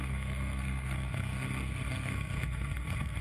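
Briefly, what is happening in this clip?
Mini Corvette racing kart's engine running at race pace, heard close up from the car's nose, with a steady rush of wind and road noise.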